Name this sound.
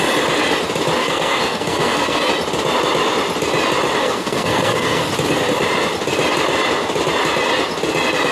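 train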